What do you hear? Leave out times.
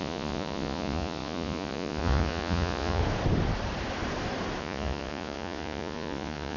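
Steady rush of a waterfall's falling water.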